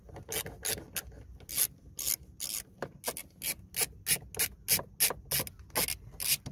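T20 Torx screw in a car door casing being undone with a small hand-turned bit driver: a run of short grating clicks, about three a second, stopping near the end.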